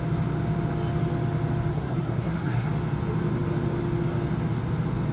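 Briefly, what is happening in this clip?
Airbus A320 cabin noise while taxiing to the gate after landing: the jet engines at idle with a steady low hum and a few steady tones above it, heard from inside the cabin.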